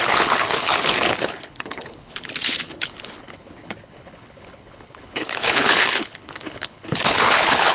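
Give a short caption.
A bag of tortilla chips crinkling and crackling as chips are crushed and tipped into a pot of chili, in several bursts.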